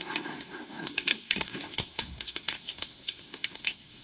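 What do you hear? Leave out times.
Panch phoron seeds sizzling and popping in hot oil in a nonstick pan as they are stirred with a spatula.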